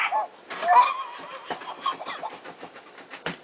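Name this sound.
laughter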